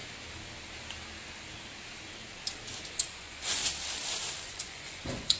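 A person chewing with her mouth closed: a few sharp wet clicks and smacks, a short hiss about three seconds in, and a dull low thump near the end, over a faint low hum.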